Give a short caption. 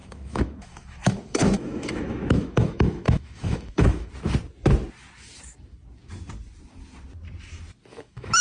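Markers and crayons clattering into a metal tin box: a quick, uneven run of sharp clicks and knocks.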